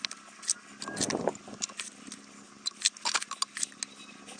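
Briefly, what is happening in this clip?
Wet concrete being scooped from a plastic tub with a small hand shovel and pushed into a stainless-steel bowl mold: irregular clicks, scrapes and taps of the shovel against the tub and the metal rim, over a faint steady hum.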